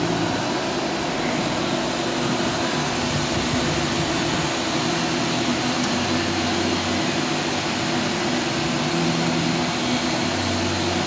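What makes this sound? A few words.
machining center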